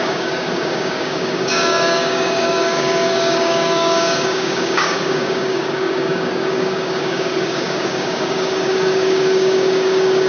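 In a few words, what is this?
jointer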